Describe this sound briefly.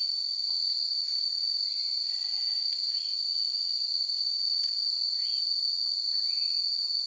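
A steady insect chorus, one continuous high-pitched buzz that never lets up.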